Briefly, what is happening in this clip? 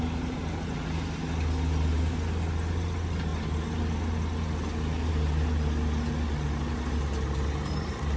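Heavy diesel engine of earthmoving machinery running steadily with a deep hum, its note swelling and easing.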